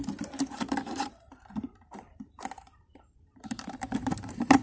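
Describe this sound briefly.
Thin plastic drink bottle being handled, its walls crackling and clicking in irregular bursts.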